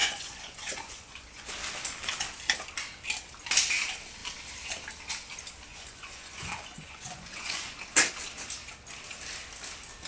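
German pointer crunching a raw carrot: irregular sharp crunches and wet chewing clicks, with the loudest bites just after the start, about three and a half seconds in and about seven and a half seconds in.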